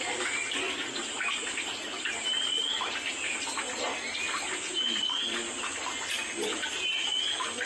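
Oriental magpie-robin giving short, high whistled phrases about every two to three seconds, with scattered soft chirps and clicks between them; faint.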